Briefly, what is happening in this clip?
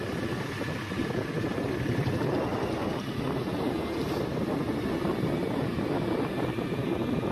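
Motor scooter riding along.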